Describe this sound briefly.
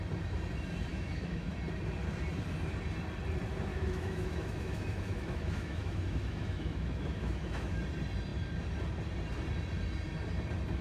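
CSX freight train of empty covered hopper cars rolling past close by, a steady rumble of wheels on rail with some high wheel squeal.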